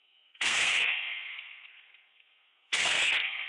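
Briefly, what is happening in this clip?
CZ-52 pistol firing 7.62x25mm Tokarev, one-handed: eight shots. One shot.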